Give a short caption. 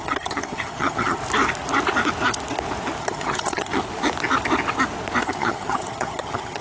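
A flock of mallards quacking and chattering over and over while feeding, with frequent sharp clicks from bills pecking scattered grain off the ground.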